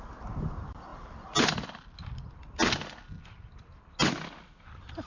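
Semi-automatic shotgun fired three times in quick succession, shots about a second and a half apart.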